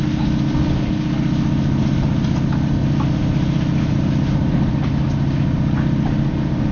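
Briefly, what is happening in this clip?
Fishing boat's engine running with a steady low drone, with scattered light knocks over it in the first part.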